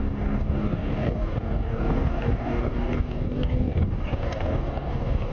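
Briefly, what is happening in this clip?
Hyundai Genesis Coupe's 3.8-litre V6 heard from inside the cabin under hard acceleration, its pitch climbing and dropping back at gear changes.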